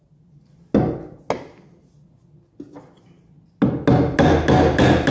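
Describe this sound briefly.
A few scattered knocks.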